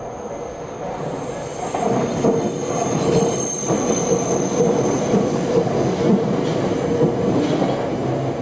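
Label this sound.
train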